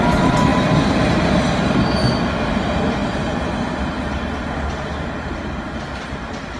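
London Underground S Stock train running out of the platform and away. The rumble of its wheels on the rails fades steadily, with brief high wheel squeals in the first two seconds or so.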